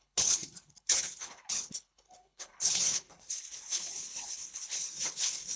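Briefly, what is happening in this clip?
Kitchen utensils and a plastic cutting board knocking and clattering as they are set down on a stainless steel sink drainer: a quick run of sharp knocks.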